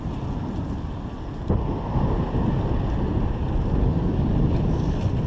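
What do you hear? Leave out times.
Wind buffeting the microphone of a GoPro Hero 3 on a moving mountain bike, a steady low rumble.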